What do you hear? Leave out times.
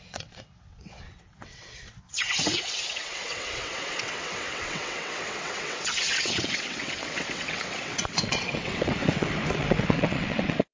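Metal clinks and knocks as solid aluminium ingots are knocked out of steel ingot molds and set down on concrete pavers.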